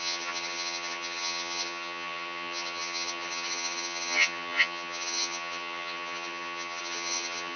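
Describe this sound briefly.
Small metallic clicks and light rattles of nuts and washers being unscrewed from the potentiometer and switch shafts on a DJ controller's metal top panel.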